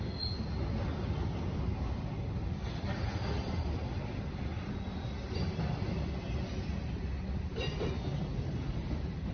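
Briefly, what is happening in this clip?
Union Pacific double-stack intermodal freight train rolling past: a steady rumble of steel wheels on rail.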